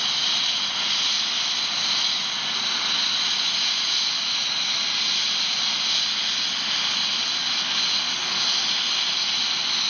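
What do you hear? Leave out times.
Twin-turbine AS365 Dauphin helicopter running on the helipad just after landing, main rotor still turning.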